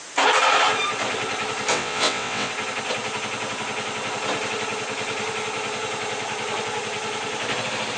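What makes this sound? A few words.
engine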